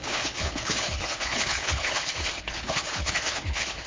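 Hand pepper mill grinding black peppercorns over a pan: a steady rasping crunch that pulses about three times a second with the twisting strokes.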